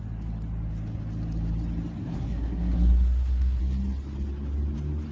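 Low engine rumble of a road vehicle, swelling to its loudest about three seconds in and then easing off.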